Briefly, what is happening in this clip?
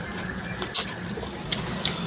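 Close-miked eating sounds.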